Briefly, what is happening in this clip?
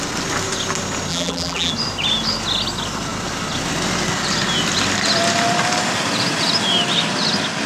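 A car pulling away and driving off.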